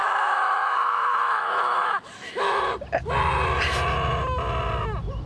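A person's long, drawn-out yell, held for a couple of seconds, broken off briefly about two seconds in, then held again. A low rumble comes in underneath about three seconds in.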